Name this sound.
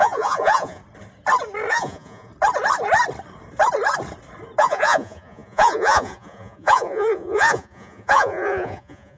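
dog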